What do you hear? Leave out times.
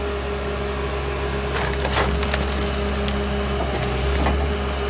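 Halverson firewood processor on a Bobcat track loader working dry red gum: the machine hums steadily throughout while sharp cracks and knocks of splitting, falling wood come again and again.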